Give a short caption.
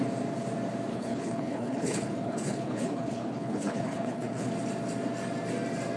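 Steady machine hum with a constant tone running through it, broken by a few short knocks.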